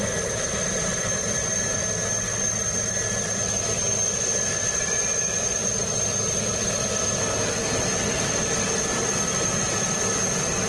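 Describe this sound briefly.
Jet airliner engines running steadily at an even level, a dense rush with a constant high whine over it.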